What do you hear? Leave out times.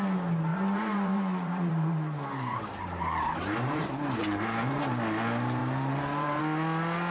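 Rally car engine heard from inside the cockpit, run hard along a stage. The pitch holds high for long stretches and is broken by quick dips and climbs.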